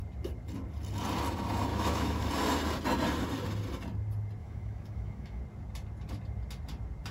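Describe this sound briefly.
Toaster oven used for solder reflow being opened.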